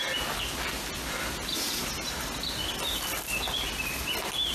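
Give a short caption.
Small woodland birds chirping in short, high calls over footsteps on leaf litter and twigs.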